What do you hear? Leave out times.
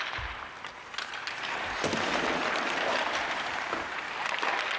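Ice hockey practice on the rink: skate blades scraping the ice under a steady noise of play, with frequent sharp cracks of sticks striking pucks and pucks hitting the boards and the net. Voices call out now and then.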